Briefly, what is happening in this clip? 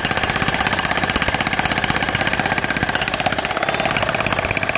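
Electric 120-volt jackhammer hammering continuously into a concrete footing, breaking it up around an old steel post.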